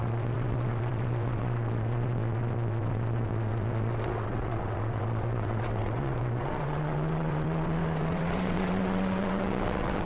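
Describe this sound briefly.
Nissan Silvia S13's engine heard loud from inside the cabin while driving a track lap.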